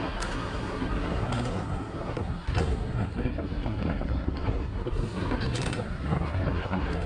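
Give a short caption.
Wind buffeting the microphone of a camera on a racing bicycle at speed: a loud, steady rush strongest in the low end, with a few brief ticks.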